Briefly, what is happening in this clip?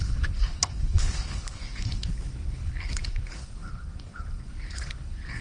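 Cast with a spinning rod and reel.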